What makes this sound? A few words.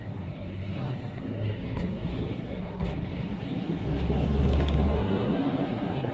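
traffic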